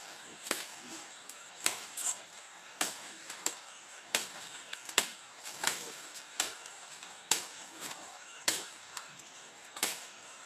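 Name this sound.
knocking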